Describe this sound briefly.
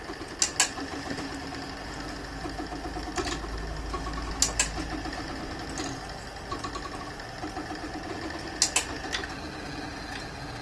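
The exposed brass fusee movement of a Dent grand sonnerie bracket clock running.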